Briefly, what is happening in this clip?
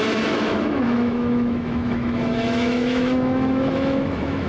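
Mazda RX-7's rotary engine heard from inside the cabin under hard driving.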